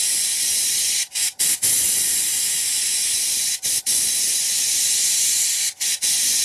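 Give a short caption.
Airbrush spraying paint onto a plastic model car body.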